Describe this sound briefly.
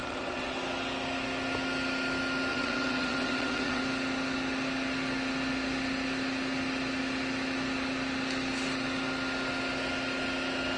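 A machine running steadily: a low drone with a fainter higher whine above it, holding an even speed throughout.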